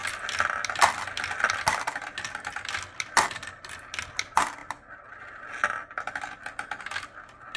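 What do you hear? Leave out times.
Glass marbles rolling and clattering down a plastic marble run's tubes, funnel and bends.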